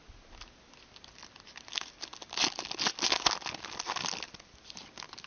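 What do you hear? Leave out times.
Hockey card pack wrapper torn open and crinkled by gloved hands.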